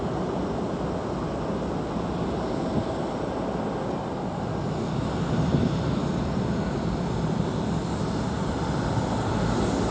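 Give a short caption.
Twin-engine jet airliners landing, their engine noise a steady, continuous rush with no sharp events.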